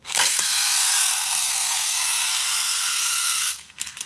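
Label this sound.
toy motor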